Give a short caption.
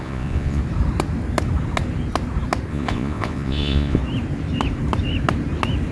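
Wooden mallet striking the top of a bamboo stake, driving it into soft mud.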